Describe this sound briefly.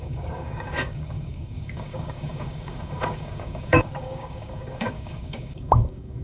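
Metal spoons clinking, knocking and scraping against the inside of a saucepan while soup ingredients are stirred, in scattered sharp taps.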